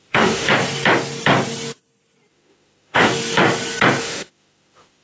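Hammer blows on a wooden door-frame member: a run of four quick strikes, a pause, then three more. Each run cuts off abruptly.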